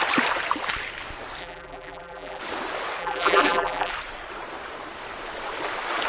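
Waves washing onto a shore, the rush of surf swelling and falling back three times, roughly three seconds apart.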